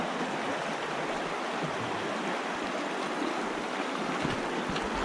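Fast-flowing creek water rushing steadily.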